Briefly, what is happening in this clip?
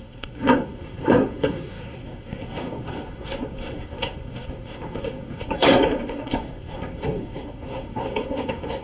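A long screwdriver driving a screw into a gas range cooktop: scattered small metal clicks and ticks.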